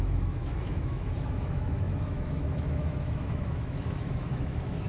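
Heavy diesel truck engine running steadily, heard from inside the cab as a low drone with road noise.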